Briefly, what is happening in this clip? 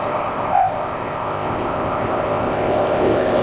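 Express train hauled by a WAP-7 electric locomotive approaching at speed and running through a station, its rumble and rush growing steadily louder as it nears and the coaches pass.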